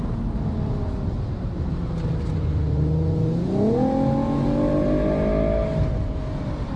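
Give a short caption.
Simulated sports-car engine and exhaust sound from an engine-sound app, following the car's real revs. The note climbs slowly through two long pulls, each dropping back as if on an upshift.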